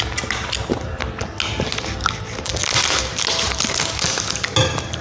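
A snack-cake packet being handled and cut open with scissors: its wrapper crinkles and crackles in a series of short, irregular bursts. The loudest burst comes near the end.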